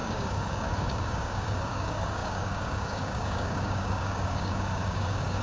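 Steady lakeside ambience: a low, even rumble with faint, short bird chirps scattered throughout.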